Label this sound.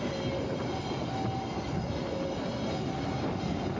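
crossing alarm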